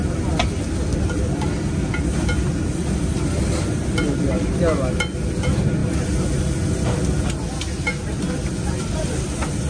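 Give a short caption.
Egg gravy frying in butter, sizzling steadily as it is stirred, with frequent sharp taps and scrapes of a spatula on the pan.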